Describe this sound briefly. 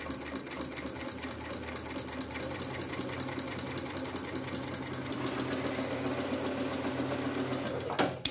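Dürkopp Adler 272 industrial lockstitch sewing machine stitching through a 3–4 mm thick leather belt with nylon thread.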